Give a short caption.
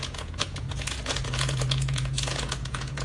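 A small plastic candy packet crinkling and crackling in irregular bursts as fingers pick and pull at it to get it open.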